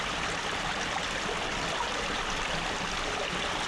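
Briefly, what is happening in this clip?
Shallow stream flowing over rocks: a steady, even sound of running water that does not change.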